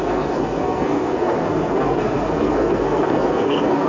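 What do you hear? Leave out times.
Steam train with wooden passenger carriages rolling past over a bridge, a steady rumble and clatter of wheels on rails.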